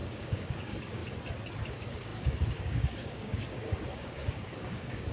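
Steady, high-pitched insect chorus (crickets or similar field insects) carrying on without a break, over irregular low rumbles with a few bumps, strongest about two and a half seconds in.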